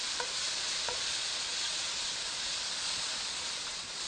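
Minced garlic frying in olive oil in a wok: a steady sizzle, with the wooden spatula stirring and giving a couple of light taps against the pan in the first second or so.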